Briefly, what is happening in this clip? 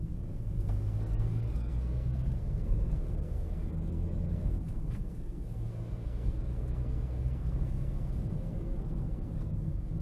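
Cabin sound of a 2004 Opel Vivaro van on the move: its 1.9 CDTI 100 hp four-cylinder turbodiesel droning under load, with road rumble. The engine note rises and falls a little with speed.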